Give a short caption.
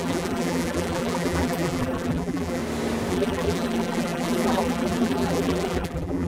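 Tour boat's engine running steadily with a low, even hum, over wind and water noise on the open deck.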